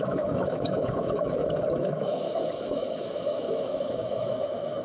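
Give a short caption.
Scuba diver breathing through a regulator underwater: a hissing inhale alternating with a longer rush of bubbling exhale, about four slow breaths.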